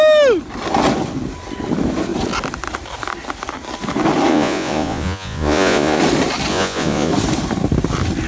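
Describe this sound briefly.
Snowboard sliding and carving through powder snow, a steady rushing scrape.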